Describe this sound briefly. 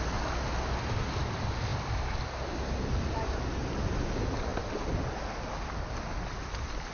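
Sea surf washing and foaming around legs wading in the shallows, with wind buffeting the microphone as a steady low rumble.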